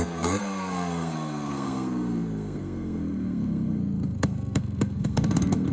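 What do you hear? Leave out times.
Yamaha RX100's single-cylinder air-cooled two-stroke engine, a 1989 model. After some light clatter and knocks.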